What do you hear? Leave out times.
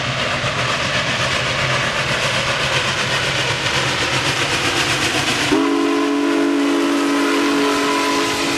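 Union Pacific Big Boy 4014, a 4-8-8-4 articulated steam locomotive, working upgrade past at close range with a heavy, continuous rumble.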